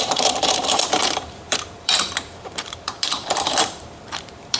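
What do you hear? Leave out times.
Socket wrench ratcheting on the lug nuts of a power wheelchair's drive wheel: runs of quick metallic clicks with a few sharper knocks of metal on metal.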